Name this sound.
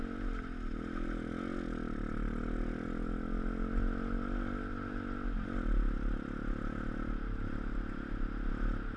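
motorcycle engine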